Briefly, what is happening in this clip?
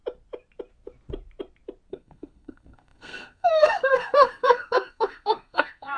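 A man laughing helplessly.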